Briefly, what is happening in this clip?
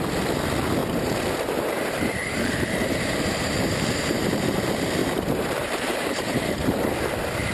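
Small remote-controlled truck carrying the microphone, driving fast over asphalt: a loud, steady rumble of its wheels on the road, easing briefly a few times.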